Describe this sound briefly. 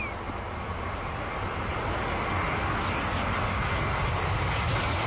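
Twin-engine Airbus A320-family jet airliner on final approach passing low overhead.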